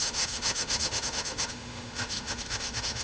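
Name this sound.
pen on paper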